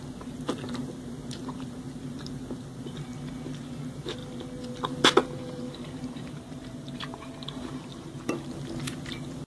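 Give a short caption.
A person chewing a mouthful of ramen noodles.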